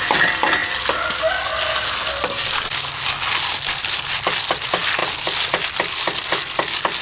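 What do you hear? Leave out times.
Minced pork being squeezed and mixed by a hand in a plastic glove in a stainless steel bowl.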